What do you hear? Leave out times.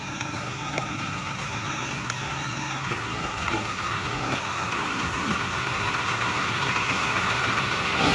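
Old Isuzu truck's engine running as it drives slowly closer, growing steadily louder.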